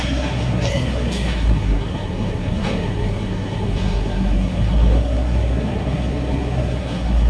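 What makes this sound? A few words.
engine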